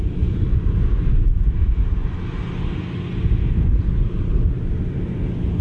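Massey Ferguson 9380 Delta combine harvester running while it threshes canola: a steady low rumble of its engine and threshing machinery.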